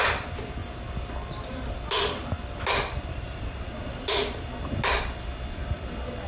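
Wall light switch clicking five times, flicked on and off in two quick pairs to test a just-repaired LED ceiling light.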